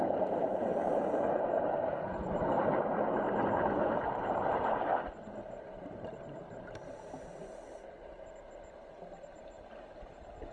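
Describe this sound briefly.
Underwater sound of a scuba diver's regulator breathing: bubbles gurgling from exhalations.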